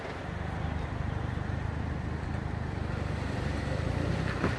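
Low, steady engine rumble that slowly grows louder, with a faint click near the end.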